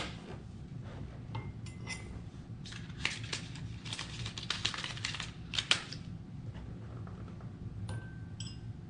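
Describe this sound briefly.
Metal stirring sticks and glassware clinking and tapping now and then as they are handled and set down on a table, a few sharper knocks among them, over a steady low hum.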